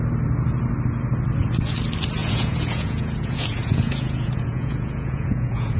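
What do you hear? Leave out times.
Steady high-pitched insect chorus.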